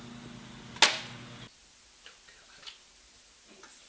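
A single sharp bang about a second in, over a steady low mechanical hum. The hum cuts off suddenly shortly after.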